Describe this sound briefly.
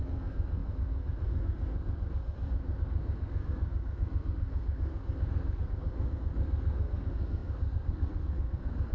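Steady low rumble and hum of a standing passenger train, its diesel locomotive idling.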